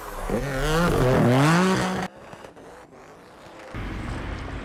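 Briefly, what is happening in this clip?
Race car engine revving hard.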